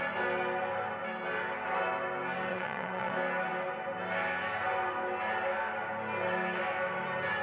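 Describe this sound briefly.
Full peal of eight swinging church bells tuned F♯, A, C♯, E, F♯, G♯, A, B, all ringing together with no pause. Their overlapping strikes form a dense, steady wash of bell tones.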